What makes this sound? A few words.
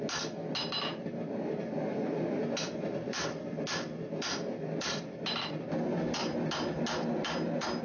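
hammer on anvil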